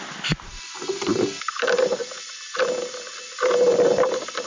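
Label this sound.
wire handling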